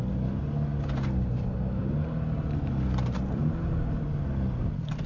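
A boat engine running steadily as a low, even hum, with a few faint light clicks over it.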